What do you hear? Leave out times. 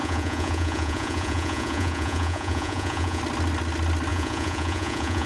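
An engine idling steadily at one constant low pitch.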